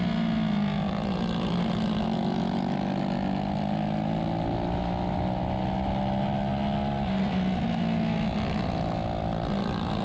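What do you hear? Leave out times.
Winged outlaw dirt kart's engine heard from onboard at racing speed.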